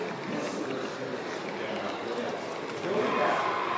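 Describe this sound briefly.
Indistinct voices of people talking in the background.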